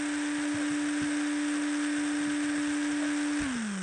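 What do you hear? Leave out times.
A small electric motor on an FPV RC car whines at a steady pitch over a hiss.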